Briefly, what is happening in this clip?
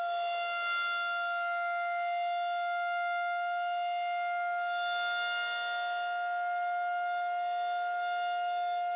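Federal Signal 2001-130 rotating electromechanical siren sounding a steady alert tone.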